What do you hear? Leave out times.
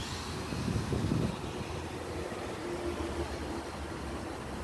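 Kyosho Inferno Neo 3.0 VE electric RC buggy's brushless motor (Surpass Hobby 4076, 2000kV on 6S) accelerating away on a speed run.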